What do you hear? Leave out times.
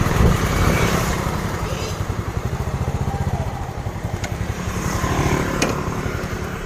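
A Yamaha motorbike being ridden along a road, its engine running under a heavy rumble of wind on the microphone.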